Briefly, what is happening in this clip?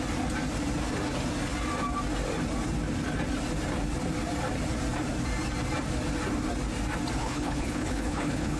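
Steam locomotive running, heard from the cab or tender: a steady mix of rail and running-gear noise with a high hiss of steam.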